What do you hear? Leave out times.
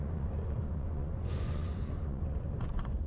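Wind rumbling on a microphone carried along on a moving bicycle in city traffic, with scattered short clicks and rattles.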